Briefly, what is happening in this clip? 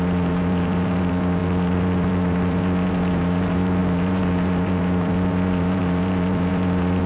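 RC model Cessna's engine and propeller droning very loudly at steady full-flight power, its pitch hardly changing, picked up by the onboard camera's microphone.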